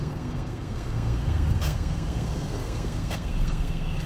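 City street traffic: the low rumble of passing motor vehicles, swelling about one and a half seconds in, with a couple of sharp clicks.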